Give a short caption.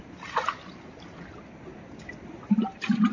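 Muddy water being bailed out of a shallow waterhole with a metal cooking pot.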